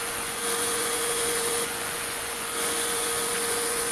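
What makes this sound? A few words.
band saw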